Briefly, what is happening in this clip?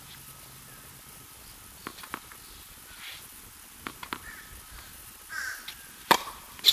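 Tennis ball bounced on a hard court and hit with a racket: a run of sharp pops as the ball is bounced before the serve.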